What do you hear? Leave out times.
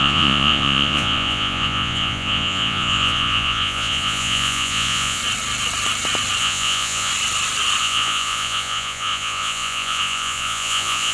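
A steady, unbroken chorus of calling frogs, high-pitched.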